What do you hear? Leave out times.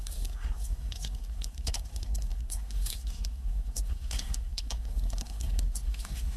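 Small screwdriver turning screws back into the case of a Browning Strike Force Pro X trail camera: scattered light clicks and ticks from the tool, screws and handling of the case, over a steady low hum.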